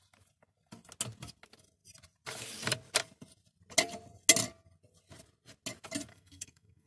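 Irregular small clicks, taps and short scrapes of the wire spring retaining clip being worked free of an H4 halogen bulb at the back of a Toyota Yaris headlight, metal against the plastic housing, with a longer scraping rustle about 2.5 s in and a sharp click about 4.5 s in.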